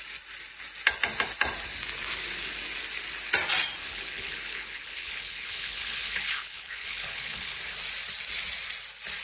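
Spiced chermoula sauce sizzling in oil in a frying pan, with a steady hiss while a wooden spoon stirs it. A few sharp clicks come from spoons against the pan about a second in, and a louder scrape or knock about three and a half seconds in.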